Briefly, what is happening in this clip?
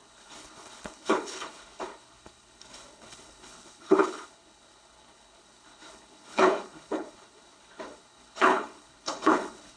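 Kitchen knife cutting a red onion on a cutting board.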